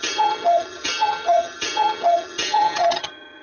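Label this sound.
cuckoo clock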